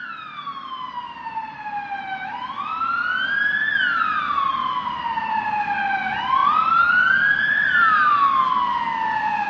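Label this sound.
siren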